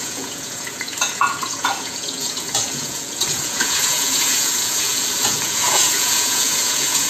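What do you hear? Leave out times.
Chicken cubes sizzling as they fry in hot oil in an aluminium pressure cooker. A metal spatula scrapes and knocks against the pot in short sharp clicks as the pieces are stirred.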